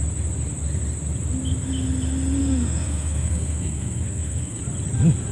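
Steady, high-pitched insect chorus from the swampy grass, one unbroken shrill tone. A low hum comes in for about a second, starting about one and a half seconds in.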